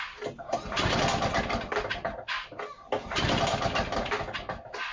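Victa VE50 two-stroke lawnmower engine firing in two rough bursts of about two seconds each, dropping away between them, as it struggles to keep running: the mower is hard to start and won't reach high revs.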